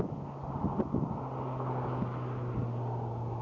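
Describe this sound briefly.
1999 Saab 9-3 Turbo's turbocharged four-cylinder, on a 2.75-inch catback with a generic muffler, driving past at speed.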